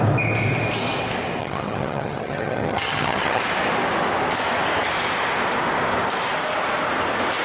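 Ice hockey play in a rink: skates scraping the ice, with sharp clacks and thumps of sticks and puck, and voices around. A short high tone sounds about half a second in, and the scraping and clacking grow dense from about two and a half seconds in, as play gets going after the faceoff.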